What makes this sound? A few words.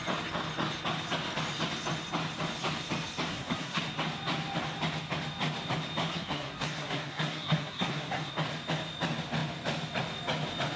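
steam locomotive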